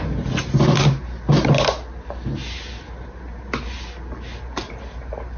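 Clicks and knocks of items being handled close to the microphone, several in the first two seconds, then quieter with a few faint clicks.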